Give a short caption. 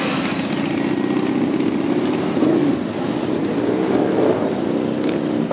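A procession of cruiser motorcycles riding past one after another, engines running at low speed in a continuous drone.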